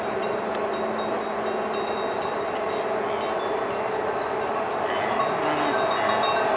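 Diesel-hauled passenger train approaching: a steady hum of several tones that grows slowly louder.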